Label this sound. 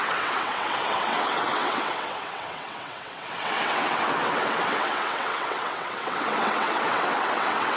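ocean waves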